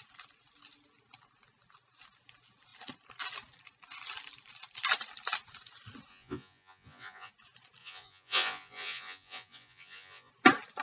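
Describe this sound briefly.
Hockey trading cards and a foil card pack being handled at a desk: cards sliding and shuffling against each other, with irregular bursts of rustling and small clicks as the pack wrapper is worked open.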